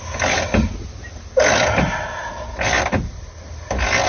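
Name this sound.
ratchet wrench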